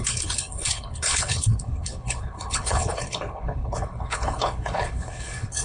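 Sizzix Big Shot die-cutting machine being hand-cranked, a stack of cutting plates with a steel snowflake die and a piece of aluminium soda can pressing through its rollers. It gives irregular dry clicks and creaks, densest in the first second or so.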